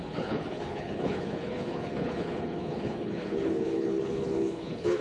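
A train running on the track with a steady rattling rumble, and a locomotive whistle sounding a chord of several notes about halfway through, held for about a second, then a short toot near the end.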